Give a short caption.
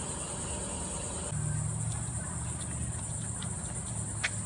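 Steady high insect chirring with a low, steady rumble underneath.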